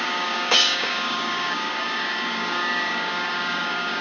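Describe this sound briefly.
Pile-driving rig's machinery running with a steady hum.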